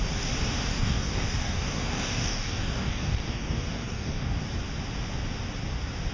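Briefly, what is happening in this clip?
Ocean surf breaking against shoreline rocks.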